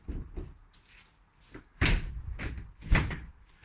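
A soft knock, then about two seconds in a longer rushing slide that ends in a loud slam just after three seconds, as a door on an Invacar invalid carriage is pulled along and shut.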